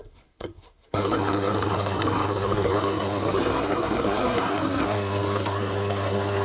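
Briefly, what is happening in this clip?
A few light knocks.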